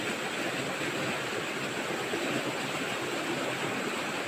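Steady rush of a small rocky river cascade, the water running strong after rain.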